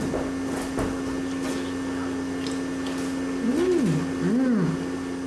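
A steady mechanical hum, with a light click of a fork on a plate about a second in and two short hummed 'mm' sounds from the eater near the end.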